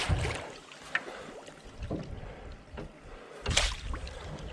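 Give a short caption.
Landing net splashing as it is swished through lake water over the side of a boat.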